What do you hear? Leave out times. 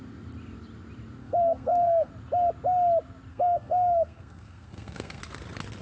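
Spotted doves cooing in two bouts of short, arched, repeated notes.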